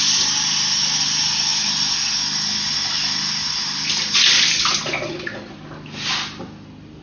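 Kitchen faucet running steadily with a faint high whistle, then a couple of short louder splashes before it stops about two-thirds of the way through.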